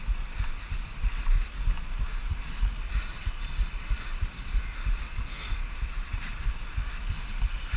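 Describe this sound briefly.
Wind rumbling and buffeting on the microphone of a camera riding along on a Brompton folding bike, with a faint steady high whine and a few sharp clicks.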